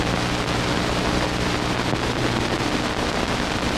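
Hiss and crackle of an old 1940s film soundtrack in a pause of the narration, with a faint steady hum and scattered clicks, one sharper click about halfway through.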